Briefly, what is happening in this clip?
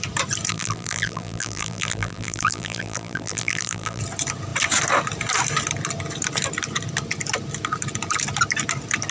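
Irregular light clicks and knocks with water dripping and splashing as a set fishing line is hauled up out of the water.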